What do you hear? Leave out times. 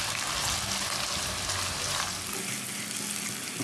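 Sliced onions sizzling and crackling steadily in hot oil in a nonstick kadai, stirred with a wooden spoon.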